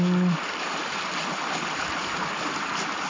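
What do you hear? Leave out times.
Small rocky creek running, a steady rush of water over stones.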